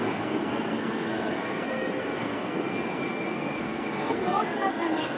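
A train running in the station: a steady loud rumble with several high squealing tones held over it.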